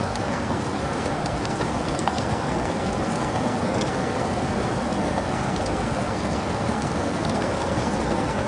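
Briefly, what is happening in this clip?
Shallow stream flowing over a gravel bed.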